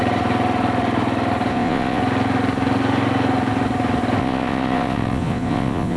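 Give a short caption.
Car engine and road noise heard from inside the cabin while driving, a steady drone throughout.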